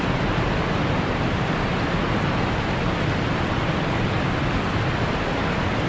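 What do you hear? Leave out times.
Rushing white water of river rapids below a dam.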